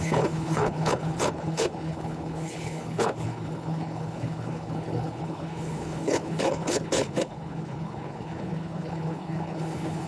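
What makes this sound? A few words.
power tool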